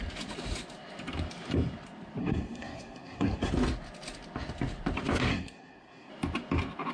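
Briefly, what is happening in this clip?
Irregular clicks, taps and scrapes as long-nose pliers grip and pull on the rail of a piece of OO gauge flex track held down on the baseboard by hand.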